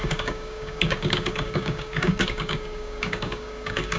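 Typing on a computer keyboard: runs of quick keystrokes in bursts, with short pauses between them.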